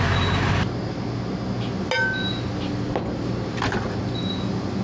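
A glass coffee carafe clinking against a commercial coffee brewer: three sharp clinks, the first ringing briefly, over a steady low hum. Under a second in, a rush of noise at the start cuts off.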